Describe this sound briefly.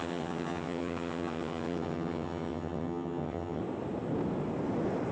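Boeing 737-800's CFM56 jet engines running at taxi power, a loud, steady rushing roar, with the exhaust pointed toward the microphone.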